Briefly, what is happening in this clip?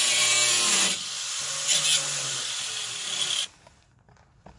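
Corded angle grinder running against rusty sheet steel of a car floor pan and bracket.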